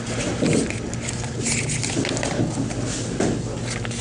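Trading cards and plastic packaging being handled: faint rustling with a few sharp clicks, over a steady low hum.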